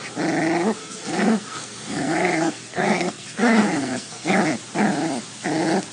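Five-week-old sheepdog-poodle mix puppy growling in play as it mouths a hand. It gives a string of short growls, about two a second.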